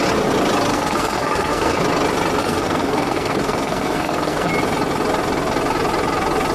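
Engine sound running steadily at idle, an effect laid over footage of toy trucks and tractors rather than anything the toys make.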